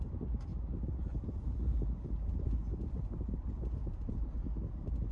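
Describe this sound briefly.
Steady low rumble of a Jeep Wrangler driving at town speed, heard from inside the cabin.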